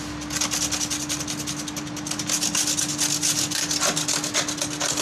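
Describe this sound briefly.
Scrubbing and scraping strokes on the slatted plastic grille of a room air cooler, in quick runs broken by short pauses, while the grille is cleaned of dirt. A faint steady hum lies underneath.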